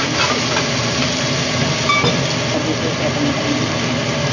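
Diced potato and carrot frying in a pan over a steady hum, with a spatula knocking against the pan twice, about two seconds apart.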